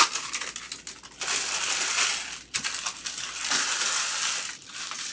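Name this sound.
card wrapper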